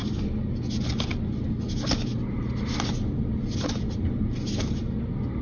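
Magic: The Gathering cards being flipped through one at a time by hand: soft card-on-card slides and flicks, about two a second, over a steady low hum.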